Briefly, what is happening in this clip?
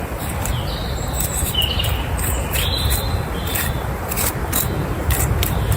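Wind on the microphone as a steady low rumble, with small birds chirping now and then and intermittent rubbing, scraping and clicking of hands working at gear and the ground.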